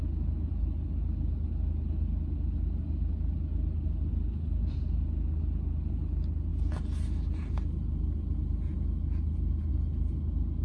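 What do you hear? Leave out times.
Steady low rumble of a car heard from inside the cabin.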